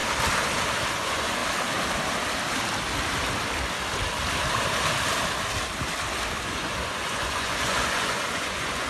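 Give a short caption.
Small sea waves breaking and washing over a flat rock shelf.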